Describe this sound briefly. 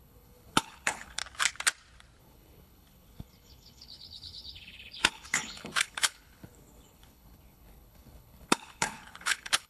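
Walther P99 airsoft pistol firing 0.20 g BBs at small targets 12 m off.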